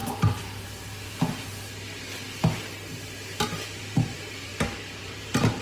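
Pork mince, seafood meatballs and onion sizzling in a frying pan while a metal spoon stirs them. The spoon knocks and scrapes against the pan about once a second over the steady sizzle.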